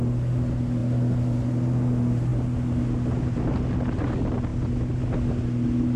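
The 155-horsepower engine of a Sea-Doo Fish Pro personal watercraft runs at a steady cruise with a constant low drone. Wind buffets the microphone and the spray and wake rush along the hull.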